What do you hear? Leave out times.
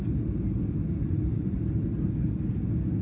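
Steady low rumble inside an Airbus A330-300's cabin while the airliner taxis slowly on the ground, its engines at idle.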